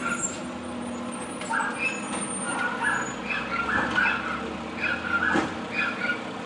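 Automated side-loader garbage truck's diesel engine running as it pulls up and stops, with its hydraulic arm lifting a cart, and short high squeaks throughout. A sharp bang near the end as the lifted cart is tipped over the hopper.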